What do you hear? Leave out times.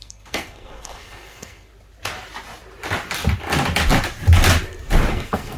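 Irregular taps and knocks of hands and feet on bare wooden floorboards as a child moves along on all fours.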